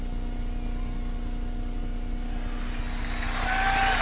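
Steady low hum with faint stadium crowd noise that swells near the end.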